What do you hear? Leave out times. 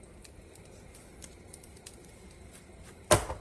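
Kitchen containers being handled: faint scattered ticks.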